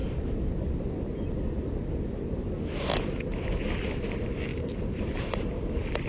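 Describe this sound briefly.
Wind buffeting the microphone of a body-worn action camera, a steady rumble.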